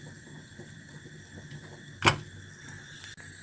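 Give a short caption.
A fork clicking against a nonstick frying pan while pricking raw sausages.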